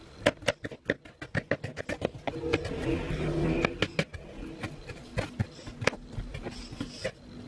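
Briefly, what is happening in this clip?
Chef's knife chopping garlic on a plastic cutting board.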